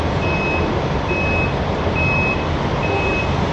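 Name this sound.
backup alarm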